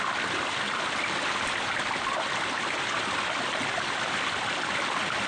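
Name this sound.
stream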